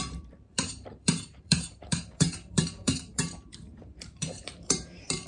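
A person chewing a mouthful of ramen noodles, heard close up. The chewing makes a steady run of short, sharp mouth clicks, about two to three a second.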